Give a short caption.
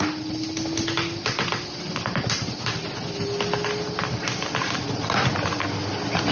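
Scattered metallic clicks and knocks of hand tools working on a dismantled Honda XL175 engine on a steel workbench.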